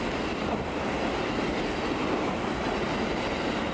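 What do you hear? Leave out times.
Keikyu electric train running on rails.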